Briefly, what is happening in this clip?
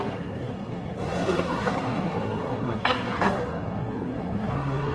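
Skateboard wheels rolling over rough concrete with several sharp clacks of the board popping and landing.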